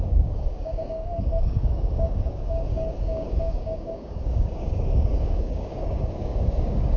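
Wind buffeting the microphone, a steady low rumble. From about half a second in until about halfway through, a string of short beeps at one steady pitch sounds over it.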